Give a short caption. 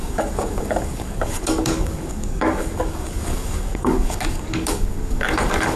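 Sewing machine stitching in short, stop-start runs while pleats are folded and sewn into cotton fabric.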